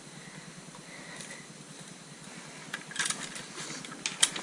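Screwdriver and hand work on a Royal Enfield Classic 500's chrome headlight, over a steady background hiss. A few light clicks and knocks come about three seconds in and again near the end as the headlight rim and lens are taken off.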